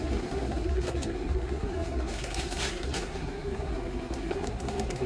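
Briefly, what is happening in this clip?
Cobbler's sewing machine stitching through the leather upper of a shoe, with a rapid clatter of needle strokes.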